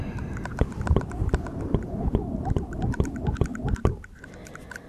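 Fingernails tapping and scratching on a fluffy microphone windscreen: a quick, irregular patter of small clicks over dull, rubbing thuds, easing off about four seconds in.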